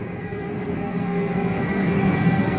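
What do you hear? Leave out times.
ÖBB Taurus electric locomotive and its passenger coaches rolling into a station and slowing, with several whining tones that fall slowly in pitch as the train slows.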